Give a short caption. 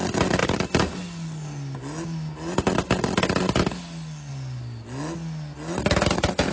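A car engine revved hard again and again, its pitch climbing and falling about half a dozen times.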